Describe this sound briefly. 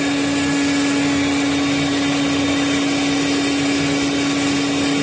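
Pet blow dryer running steadily on a dog's coat: a constant rush of air with a steady hum.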